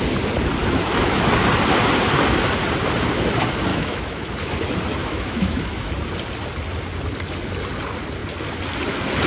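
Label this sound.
ocean waves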